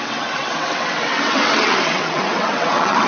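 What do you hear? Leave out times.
Traffic noise from a passing vehicle.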